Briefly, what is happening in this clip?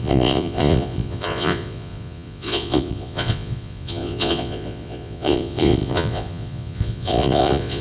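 Steel Allen key turning the hex set screw under a chrome tub spout: a run of irregular metal clicks and ticks as the key is turned and repositioned to tighten the spout snug.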